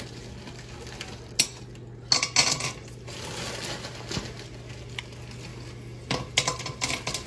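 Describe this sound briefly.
Kitchen cooking sounds: a utensil stirring in a bowl.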